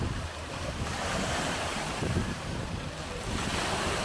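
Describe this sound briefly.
Wind rumbling on the microphone over the wash of shallow sea water against a seawall.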